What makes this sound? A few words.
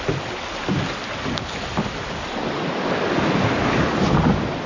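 whitewater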